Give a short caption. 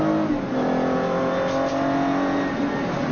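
Volkswagen Vento VR6 race car's VR6 engine heard from inside the cabin, revving hard under racing load.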